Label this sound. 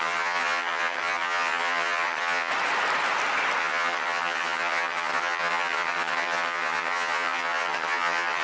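audience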